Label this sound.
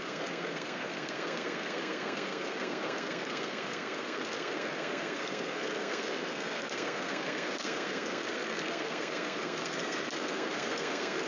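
rain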